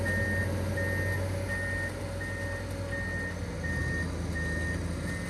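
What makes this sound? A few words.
excavator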